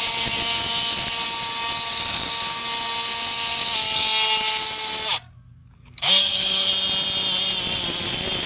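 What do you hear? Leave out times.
DeWalt cordless oscillating multi-tool with a diamond blade running against a concrete block wall, scraping hardened mortar from the joints.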